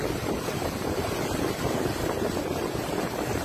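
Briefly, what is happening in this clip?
Steady rush of wind buffeting the microphone and water churning past a moving boat.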